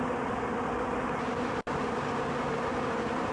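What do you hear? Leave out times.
Steady buzzing of a large mass of honey bees flying around and over a hive that is being robbed.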